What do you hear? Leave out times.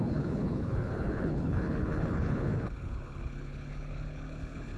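Motorcycle on the move.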